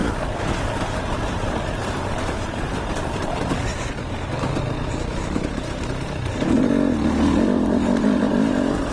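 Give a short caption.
Two-stroke dirt bike engine running hard on the throttle, its note rising and falling as the rider revs on and off, with a couple of brief lifts of the throttle.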